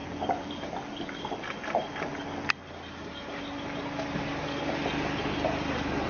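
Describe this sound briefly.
A motor vehicle drives past, its engine rising in pitch as it pulls away.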